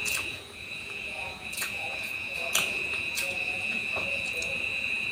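A steady high-pitched insect trill that breaks off briefly twice and stops near the end, with a few faint crisp clicks.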